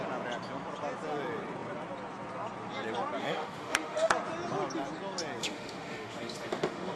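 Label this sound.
gym crowd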